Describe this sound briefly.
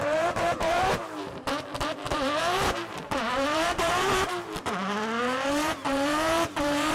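Modified Nissan Skyline's engine revving hard through a burnout, its pitch climbing again and again and breaking off sharply, while the rear tyres spin and squeal.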